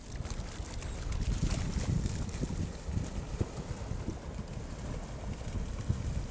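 Wind buffeting the microphone with a steady low rumble, starting after a brief gap of silence, over the wash of shallow surf as dogs splash through the water.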